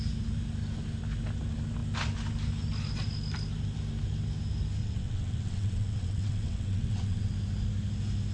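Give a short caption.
A steady low hum throughout.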